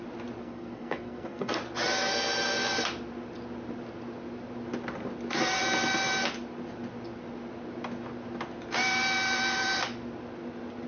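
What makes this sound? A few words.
cordless drill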